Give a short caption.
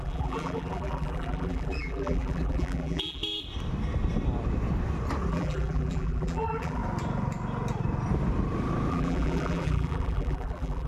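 Street traffic: motor scooter and auto-rickshaw engines running, a vehicle horn tooting, and passers-by talking.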